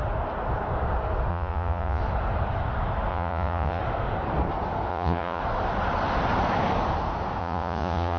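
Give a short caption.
Wind on the microphone of a moving bicycle, with motor vehicles passing on the highway.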